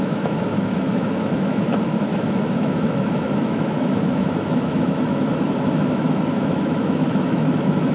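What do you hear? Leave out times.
Steady engine and tyre rumble of a car driving at low speed, heard from inside the cabin, with a few faint clicks.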